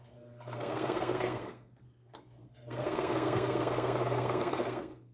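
Electric household sewing machine stitching a seam through fabric in two runs: a short run about half a second in, then a longer run of about two seconds after a pause.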